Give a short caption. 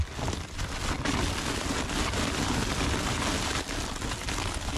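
A woven polypropylene sack crinkles and rustles loudly as it is handled and pulled open, with the loudest bursts shortly before it stops. A few light knocks follow as the pump and its cable are set down.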